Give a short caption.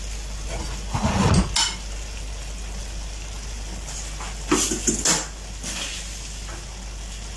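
Metal tongs lightly tapping and clinking against a ceramic plate and a frying pan while prawns are lifted out and served: a few scattered taps.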